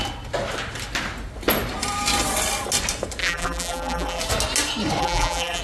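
A tape measure and ceramic wall tiles being handled: a few sharp clicks and taps, the loudest near the end. Short bleats from sheep or goats sound several times underneath.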